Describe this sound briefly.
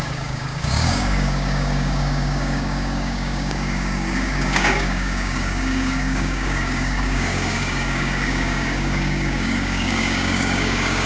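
Kubota compact tractor's diesel engine running steadily.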